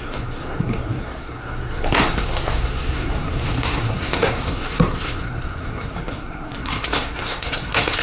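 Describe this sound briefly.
Plastic shrink wrap being cut and torn off a trading card box.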